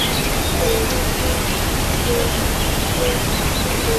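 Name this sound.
bird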